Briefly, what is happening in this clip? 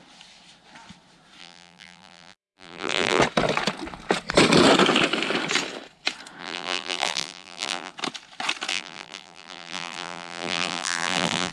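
A split piece of firewood being torn apart by hand.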